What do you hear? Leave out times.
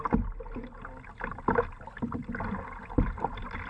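Choppy lake water slapping and splashing against a kayak's bow in quick, irregular splashes as the boat moves through the waves.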